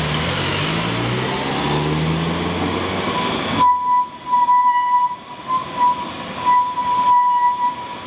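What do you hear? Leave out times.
Breda articulated light-rail car rolling slowly through a tight curve.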